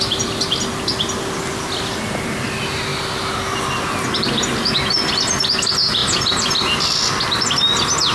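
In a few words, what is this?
bird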